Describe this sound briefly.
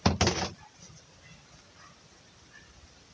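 Small household items being handled and set down on a plastic shelf.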